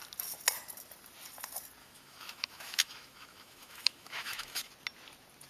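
A striped skunk eating raw carrot: irregular sharp crunches and clicks as it bites and chews, with some clinks against its stainless steel food bowl near the start.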